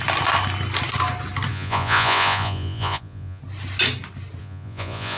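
Crispy deep-fried corn kernels tipped off tissue paper into a stainless steel bowl, rattling and clattering against the steel in a run of bursts, then a few fainter ones. The hard, dry rattle shows how crisp the kernels are.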